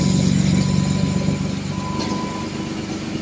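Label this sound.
car engine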